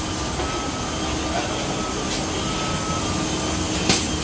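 Steady low rumble and hum of a parked airliner at the boarding door, with a short click about four seconds in.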